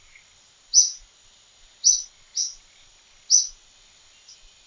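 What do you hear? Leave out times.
A small bird chirping over and over.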